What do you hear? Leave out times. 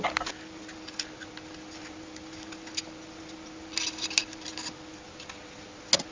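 Light, scattered metal clicks and scrapes as the aluminium camshaft bearing cap housing of a VAZ 8-valve cylinder head is handled and wiped clean with a rag.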